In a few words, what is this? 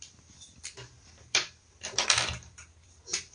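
marker pen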